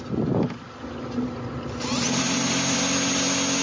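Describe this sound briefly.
Power drill with a twist bit boring holes through the bottom of a plastic bucket, running in four steady bursts with a motor whine.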